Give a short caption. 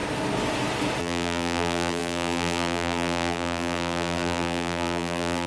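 Industrial tissue-paper production line running: a maxi-roll (JRT) and toilet-roll rewinder with its automatic log saw, making a loud, steady mechanical din with a constant hum underneath.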